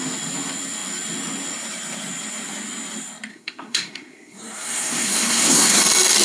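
Hornby OO gauge model trains running on the track: a steady whirr of small electric motors and wheels on the rails. About three and a half seconds in it drops away with a few sharp clicks, then builds to a louder whirr over the last couple of seconds.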